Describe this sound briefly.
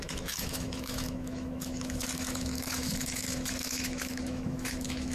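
Foil crinkle ball crinkling in irregular rustly crackles as a kitten bats and bites at it.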